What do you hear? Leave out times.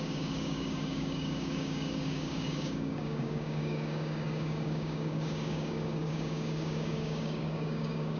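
Circular sawmill running with a steady hum, its large blade cutting boards off a black locust log.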